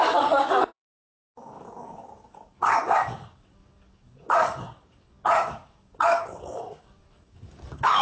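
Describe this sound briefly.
Dog barking in separate short bursts: a few single barks.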